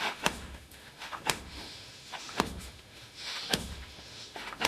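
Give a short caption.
Hand forging.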